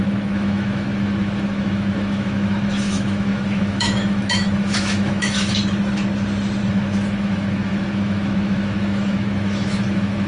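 Steady low hum in the kitchen, with a few light clicks of a fork against a dish between about two and a half and five and a half seconds in as the food is tasted.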